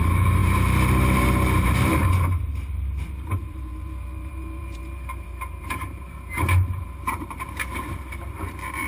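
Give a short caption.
Legend race car's engine heard from inside the cockpit, running loudly with its pitch shifting as the driver eases around the track.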